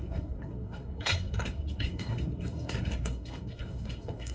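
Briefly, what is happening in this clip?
Close-up eating sounds: chewing and mouth noises with scattered sharp clinks of a metal spoon against ceramic dishes.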